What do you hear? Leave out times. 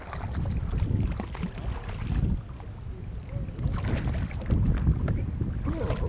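Wind buffeting the microphone in uneven gusts, with water splashing and small knocks against a kayak as a redfish is brought alongside.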